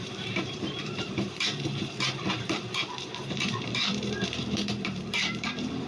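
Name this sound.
frying pan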